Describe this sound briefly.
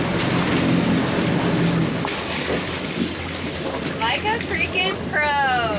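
A sailboat's inboard engine running steadily at low speed as boats come alongside to raft up, with wind on the microphone and people calling out.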